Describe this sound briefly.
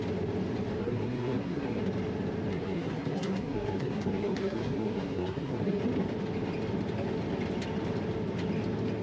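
ALCO diesel-electric locomotive running, heard from inside its cab: a steady engine drone with the wheels clicking over the rail joints.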